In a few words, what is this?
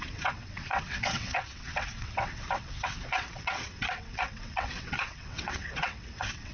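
water buffalo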